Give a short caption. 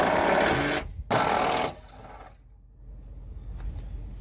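Cordless impact driver with a 10 mm socket running in short bursts as it backs out the bolts holding a Jeep Cherokee XJ's header panel.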